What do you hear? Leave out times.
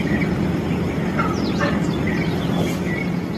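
Steady low background hum with faint bird chirps scattered throughout.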